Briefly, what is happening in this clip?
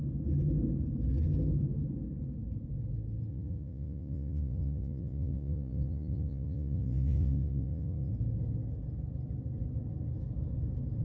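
2002 Camaro Z28's LS1 V8 through long-tube headers and a free-flowing exhaust, heard inside the cabin under hard acceleration, its pitch climbing with two brief dips.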